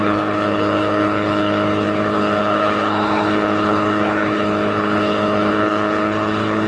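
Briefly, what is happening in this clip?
Fire-pump engine running hard.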